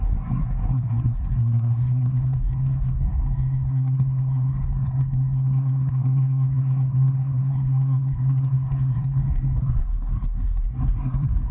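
Motorboat engine running at a steady cruising speed under load while towing a tube: a deep, even drone, with water rushing from the wake.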